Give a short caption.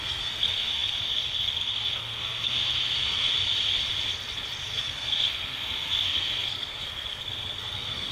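Honda Nighthawk 750's air-cooled inline-four engine running under way, mixed with wind rushing over the microphone.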